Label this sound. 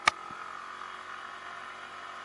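scooter engine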